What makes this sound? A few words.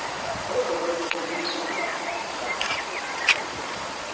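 outdoor ambience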